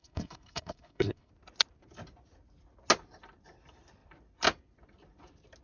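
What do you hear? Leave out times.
Irregular light clicks and clinks of small metal parts being handled as a Chinese diesel heater's brushed blower motor is pulled apart by hand.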